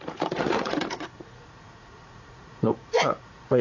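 Hollow plastic toy food pieces clicking and clattering against each other and their box in quick succession for about the first second, then stopping.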